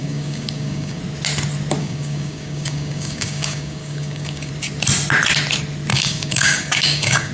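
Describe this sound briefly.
Turquoise plastic plunger cookie cutter being assembled by hand.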